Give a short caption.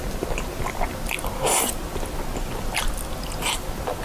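A person slurping and chewing a mouthful of saucy glass noodles and bulgogi.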